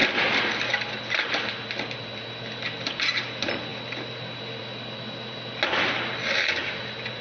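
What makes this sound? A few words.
impacts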